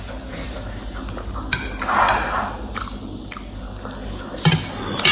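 Close-up eating sounds: a mouthful of spicy noodles being chewed, with a few sharp clicks of chopsticks against a ceramic plate and a louder clatter near the end as the chopsticks dig into the plate.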